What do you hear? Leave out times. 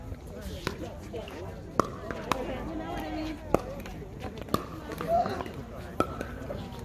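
Pickleball paddles striking the hard plastic ball, with ball bounces on the court: sharp pops at irregular intervals from several courts at once, over the voices of players and onlookers.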